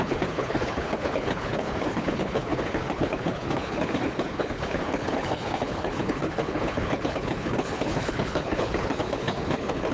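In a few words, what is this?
passenger train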